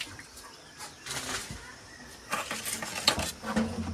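Scraping and clinking of a kitchen blade and dishes as mangoes are cut and handled, in short bursts of a second or so, twice.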